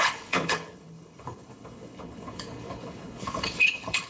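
A few sharp clicks and knocks from cookware being handled: a cluster near the start and another about three and a half seconds in, with a quiet stretch between.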